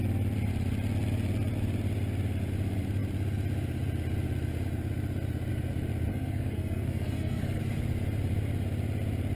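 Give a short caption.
Motorcycle engine running as the bike is ridden, heard from the handlebars.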